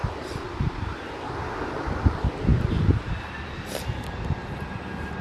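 Low rumbling background noise with irregular soft low thumps and a few faint ticks.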